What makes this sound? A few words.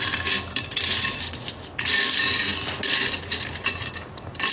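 Lego bricks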